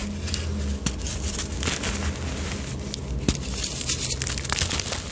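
A block of gym chalk being crushed and broken apart by hand into loose powder: dry crunching and crumbling full of small crackles, with one sharper crack a little past halfway.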